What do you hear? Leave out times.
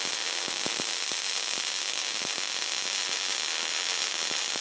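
MIG welding arc on butted steel plate, a steady crackle with many fine snaps, the welder set at 19 volts and 200 inches per minute wire feed.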